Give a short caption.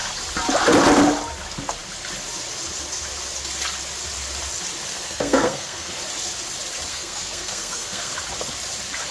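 Water running steadily, with a few knocks and clatters.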